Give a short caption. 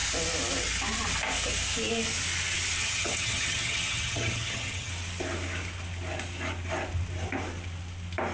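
Ground tomato paste sizzling in hot oil over browned ginger-garlic paste in a frying pan, stirred with a wooden spatula, with a few sharp knocks.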